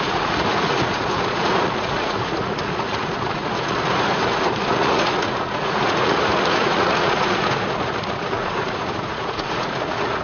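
Torrential rain pelting a car's roof and windscreen, heard from inside the cabin: a steady, loud hiss.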